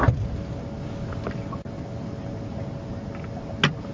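Safari vehicle's engine idling: a steady low rumble with a steady hum over it. A brief voice sounds at the very start, and a short sharp click comes near the end.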